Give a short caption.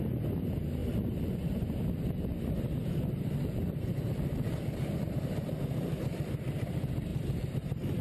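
Motorcycle engines running steadily at highway speed as a group of sport bikes rides together, a loud continuous engine drone.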